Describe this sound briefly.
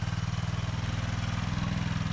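AGT QH12R mini excavator's engine running steadily while its hydraulics work the boom and thumb.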